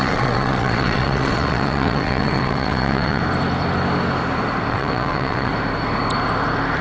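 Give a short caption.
Two diesel locomotives, one of them an EMD GP40, running as a light engine move with a steady engine drone. A thin, high wheel-flange squeal sounds as they take the curve.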